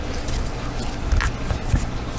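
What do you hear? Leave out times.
Trading cards handled by nitrile-gloved hands and set down on stacks: scattered soft taps and crinkly rustles, with a steady low hum underneath.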